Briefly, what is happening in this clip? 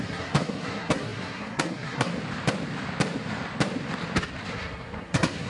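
Aerial firework shells bursting in rapid succession.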